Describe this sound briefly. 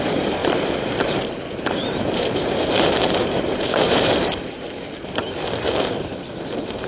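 Mountain bike rolling fast downhill over a dirt and gravel forest trail: steady tyre noise on the loose surface, with the bike clattering and rattling over bumps.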